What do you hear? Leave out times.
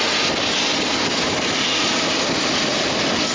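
Freight train of tank cars rolling past: steady, loud noise of steel wheels on the rails, with some clicking over rail joints.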